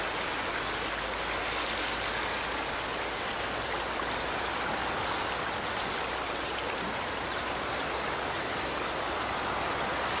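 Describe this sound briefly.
Steady rush of a stream's running water.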